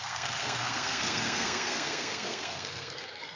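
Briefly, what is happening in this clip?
Model train running past close by on the layout's track.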